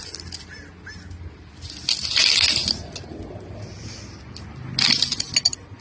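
Soil and debris crumbling and breaking away into a deep dig hole in two crackling bursts, the louder one about two seconds in and a shorter one about four and a half seconds in: part of the hole's undercut wall caving in.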